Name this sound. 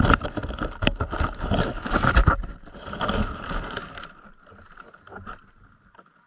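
camera handling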